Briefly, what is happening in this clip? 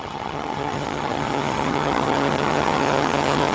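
E4 series Max double-decker Shinkansen moving along the platform.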